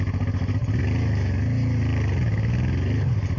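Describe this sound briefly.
Honda Transalp 600's V-twin engine running under load on a rocky trail climb, its revs rising and falling with the throttle.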